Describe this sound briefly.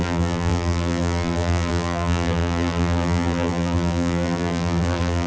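Steady running noise of a steam-hauled passenger train in motion behind Pennsylvania Railroad B4 0-6-0 steam locomotive 643, heard from the car right behind its tender.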